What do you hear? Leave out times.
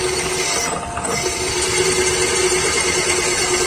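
Milling machine with a 3 HP motor running, its spindle turning a twist drill that bores a hole through a steel workpiece.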